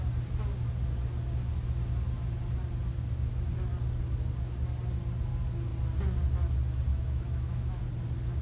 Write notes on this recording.
mosquito voando de noite dentro de casa. Fly at home. Night.